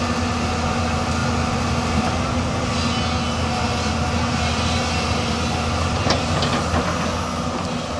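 Hyundai 215L crawler excavator's diesel engine and hydraulics running steadily while the upper body swings round, with a couple of faint clanks about six seconds in.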